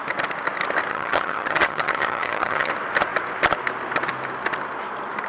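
Heeled leather shoes clicking on brick paving, a run of sharp, uneven footsteps over a steady background hiss, fading toward the end.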